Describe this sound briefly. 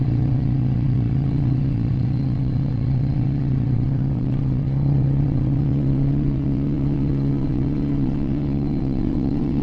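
Motorcycle engine running at a steady pace under way, a low drone that rises and falls slightly in pitch.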